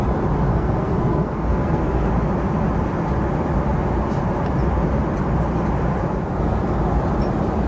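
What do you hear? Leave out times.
Steady low rumble inside a jet airliner's cabin, the even mix of engine and air-conditioning noise.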